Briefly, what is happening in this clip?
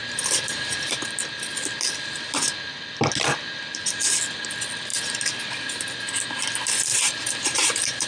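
A cardboard box and its tight packing being pulled at and handled.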